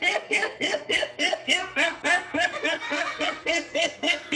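A young man laughing hard and nonstop: a rapid, unbroken string of high 'ha' pulses, about five a second.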